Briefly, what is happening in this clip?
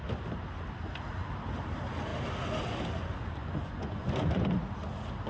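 Knocks and scrapes of a beehive box being shifted on the bed of a pickup truck.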